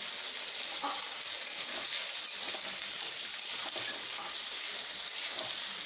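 Sliced onions and whole spices sizzling steadily in hot oil in a metal kadhai, with light scrapes and ticks of a spatula stirring them.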